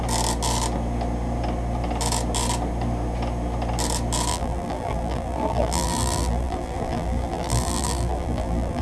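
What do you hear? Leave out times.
Epson MX-80 III dot-matrix printer printing a test page.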